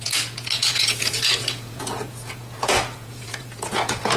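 Light metallic clinking and clicking of a lockout padlock, its key and a danger tag being handled and fitted to a rotary isolator switch, with one sharper click about two and a half seconds in.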